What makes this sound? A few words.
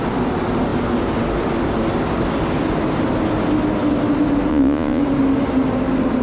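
metro train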